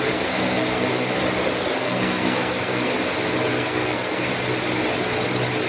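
Steady low hum with an even hiss: room background noise, with no distinct event.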